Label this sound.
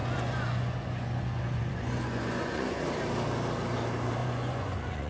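voices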